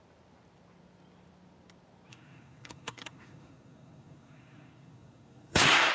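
A single .22 Long Rifle shot from a Daisy Legacy 2201 single-shot bolt-action rifle near the end, a sharp crack with a ringing decay. Before it, a few faint clicks about halfway through.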